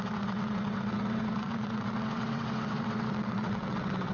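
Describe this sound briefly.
SK450 Dead Cat quadcopter's motors and propellers running with a loud, steady hum, picked up by the onboard camera.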